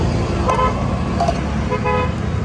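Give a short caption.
Roadside street noise.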